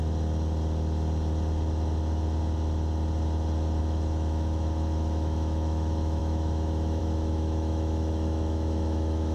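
Cessna 172SP's four-cylinder Lycoming engine and propeller running steadily in flight, a constant low drone that holds the same pitch throughout.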